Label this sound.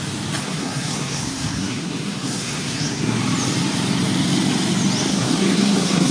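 vehicle engine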